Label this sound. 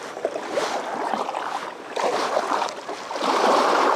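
canoe paddle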